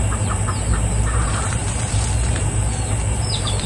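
Chickens clucking in short repeated calls over a steady low rumble, while hot cooking water is poured from a pot onto grass.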